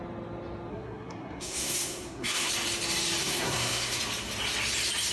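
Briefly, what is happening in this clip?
Abrasive flow machine hissing with escaping air in long spells.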